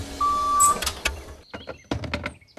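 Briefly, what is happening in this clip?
A tractor engine runs steadily.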